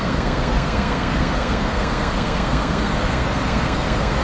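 Steady, even rushing noise with no pitch or rhythm, loud and unbroken.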